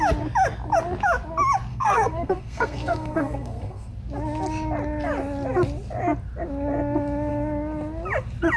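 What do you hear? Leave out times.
13-day-old Vizsla puppies whimpering and squeaking.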